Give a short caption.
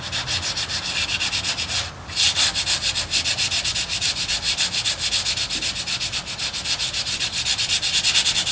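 Sandpaper rubbed by hand over Feather Fill G2 primer on a steel truck cab, in quick, even back-and-forth strokes.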